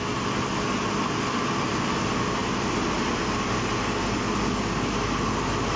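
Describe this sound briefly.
CNC vertical milling machine cutting a chromoly steel crank arm under coolant spray: a steady wash of spindle and cutting noise with coolant hiss over a constant hum.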